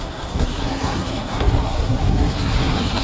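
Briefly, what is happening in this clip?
Wind rushing over the camera microphone as a mountain bike rolls fast down a dirt trail, with the tyres running on dirt and short knocks and rattles from the bike over bumps.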